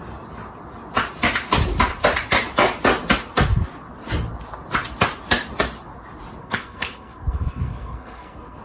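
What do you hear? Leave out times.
Soft naan dough being slapped and patted by hand on a wooden board and between the palms to stretch it.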